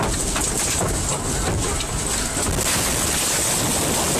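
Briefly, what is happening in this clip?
Heavy rain and tornado-force wind lashing a vehicle on the interstate as an EF-2 tornado strikes.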